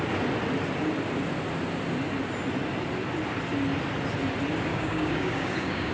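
Loud, steady street traffic noise with a low wavering engine hum underneath.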